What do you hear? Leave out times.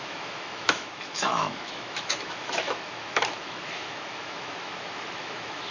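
Metal being pulled and pried loose from a rusted Range Rover Classic fender.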